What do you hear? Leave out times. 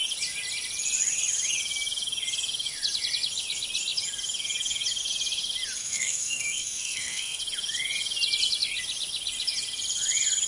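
Dense chorus of insects: crickets and similar insects trilling steadily.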